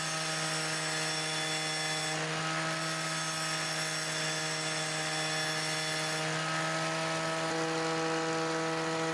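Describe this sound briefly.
Angle grinder running steadily with a pitched motor whine, while a steel screwdriver bit spun in a cordless drill is ground against its abrasive disc to form an awl point. The pitch and tone shift a few times as the load on the disc changes.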